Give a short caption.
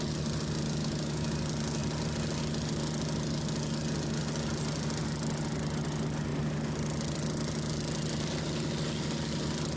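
Snapper riding mower's 6.5-horsepower single-cylinder engine running at a steady speed.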